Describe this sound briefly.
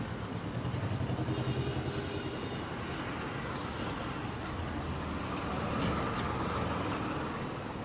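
Busy street traffic: engines and tyres rumbling steadily as vehicles pass.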